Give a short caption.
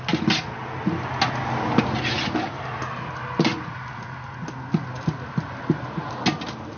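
Metal ladle clinking and scraping against a large aluminium stockpot while stirring food, with many sharp clicks and knocks, over a steady low hum.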